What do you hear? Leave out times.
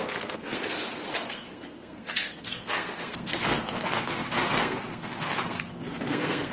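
Feed pellets poured from a bag into plastic buckets, a rattling pour with scattered clatters.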